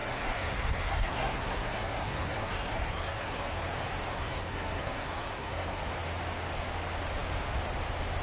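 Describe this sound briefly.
Heavy rain falling steadily on dense tropical foliage, a constant even hiss.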